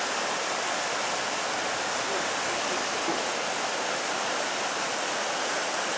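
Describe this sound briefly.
The Horcones River rushing over boulders and small waterfalls: a steady, unbroken rush of water.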